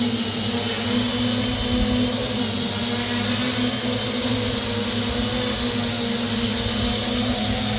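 Homebuilt multirotor drone hovering, its electric motors and propellers giving a steady buzzing hum with a constant pitch.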